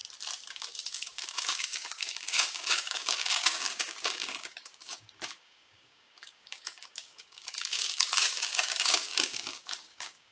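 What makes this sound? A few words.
card pack wrapper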